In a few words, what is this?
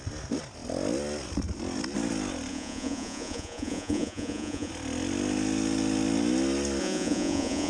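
dirt bike engine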